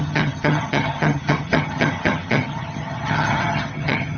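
Rapid sharp metallic tapping, about four strikes a second, with a short pause about two and a half seconds in. Under it runs the steady hiss of an oxy-acetylene torch tack-welding a motorcycle muffler.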